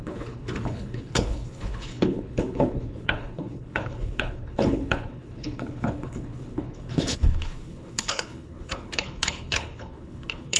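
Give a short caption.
Irregular metallic clicks, clinks and knocks of bicycle parts and tools being handled: a steel chainring and an Allen key striking against the e-bike frame and motor mount, some sharp and loud. A low steady hum runs underneath.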